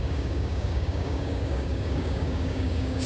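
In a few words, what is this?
freight train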